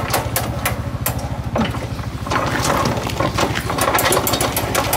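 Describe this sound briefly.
Irregular clicks and light metal rattles as the rip fence and sliding extension rail of a Craftsman table saw are handled and adjusted, over a steady low hum.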